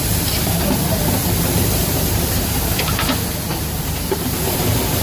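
A large knife scraping and clicking against a hot metal cooking pan as cooked lamb pieces are pushed out onto a plate, with a quick cluster of sharp clicks about three seconds in, over a steady hiss.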